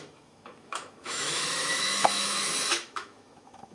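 Cordless drill running in short spurts at the metal band on a tubing frame. There is a brief blip about a second in, then a steady high whine for about a second and a half with one sharp click partway through.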